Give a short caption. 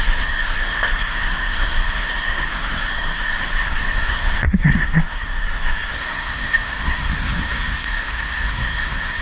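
Steady hiss of water running in a partly frozen waterfall.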